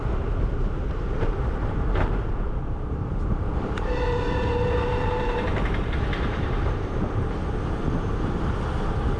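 Steady wind and road rumble of a moving scooter ride. About three and a half seconds in, a vehicle horn sounds once, a steady tone held for about a second and a half.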